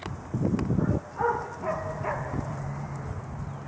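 Six-week-old Airedale terrier puppies playing in dry leaves: a burst of scuffling about half a second in, then two short yaps, about one and a half and two seconds in.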